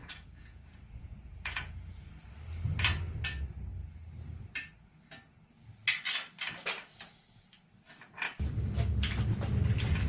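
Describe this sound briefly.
Scattered metallic clinks and knocks, like tools and parts being handled in a workshop.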